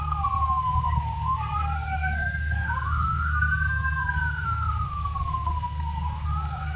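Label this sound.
police siren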